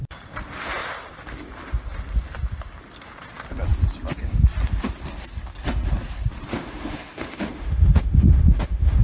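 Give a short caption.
Irregular thumps and knocks from a ladder treestand being handled, with boots crunching and stepping in deep snow.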